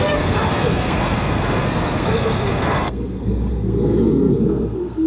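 People's voices over outdoor noise, then after an abrupt cut, about two and a half seconds in, a low rumble from a mine-train roller coaster running on its track, with a brief louder burst near the end.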